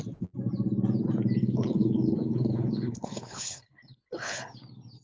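Birds chirping over a steady low drone that stops about two and a half seconds in, followed by a couple of short hissy bursts, picked up by an open microphone on a video call.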